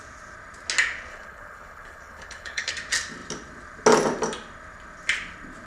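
Hard plastic clicks, cracks and scrapes as pieces of a 3D-printed PLA mould are prised apart and peeled off a freshly cast polyurethane wheel. There are several separate sharp cracks, the loudest a little over three and a half seconds in and lasting about half a second.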